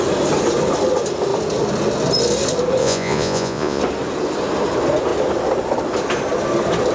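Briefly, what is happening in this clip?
Rake of 15-inch-gauge passenger carriages rolling slowly past, shunted by a small diesel locomotive: a steady rolling rumble of wheels on rail with occasional clicks.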